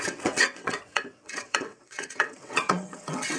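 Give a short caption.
BMW R1100RT swinging arm being worked loose and pulled out by hand: irregular metal clinks, knocks and scrapes.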